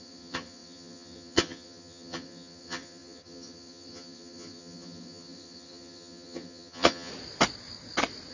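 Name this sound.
hoe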